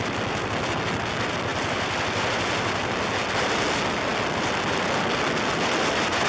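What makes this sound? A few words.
ATV engine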